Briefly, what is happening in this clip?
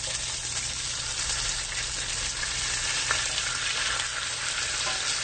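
Pork chops sizzling steadily in a hot frying pan, with a few sharp clicks of a knife and spatula against the pan.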